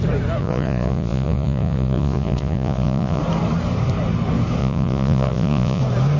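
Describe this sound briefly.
Several banger racing cars' engines running and revving on the track.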